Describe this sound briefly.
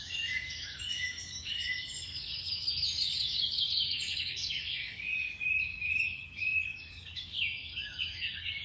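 Early-morning chorus of several songbirds singing over one another, with overlapping chirps and repeated fast trills. A steady low hum sits underneath.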